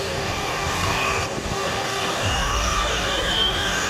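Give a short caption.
Agusta helicopter's turbine engine spooling up on the ground, heard from the cockpit.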